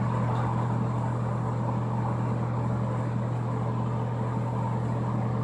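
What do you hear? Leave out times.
Steady low hum with a faint even hiss underneath, unchanging throughout: constant background room noise from a running appliance or electrical hum.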